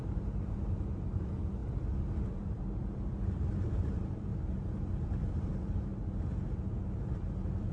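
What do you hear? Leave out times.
Diesel box truck at highway speed, heard from inside the cab: a steady engine drone mixed with road and wind noise.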